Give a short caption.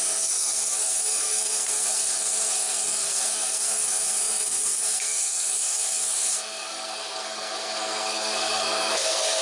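Delta ShopMaster belt sander running with a steel axe head pressed to its belt, rough-grinding a new bevel: a steady motor hum under a harsh grinding hiss.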